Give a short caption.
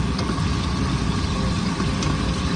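Beef and onion slices sizzling in a hot pan as they are stir-fried with wooden chopsticks, over a steady mechanical hum. A few faint clicks sound now and then.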